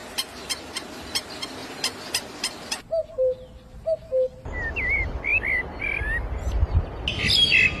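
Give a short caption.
Wild birds chirping and calling: many short whistled chirps and quick falling notes, in several clips joined with abrupt cuts, over faint outdoor background noise.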